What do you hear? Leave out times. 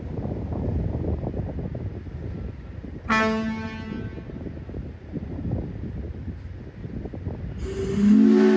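Riverboat in a river lock.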